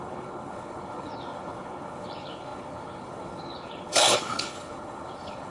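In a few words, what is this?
air rifle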